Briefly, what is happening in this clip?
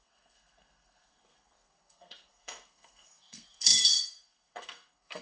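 Metal hand tools clinking and knocking on the rear axle hardware of a Yamaha XT 225 while the rear wheel is being removed: a string of irregular clicks and taps.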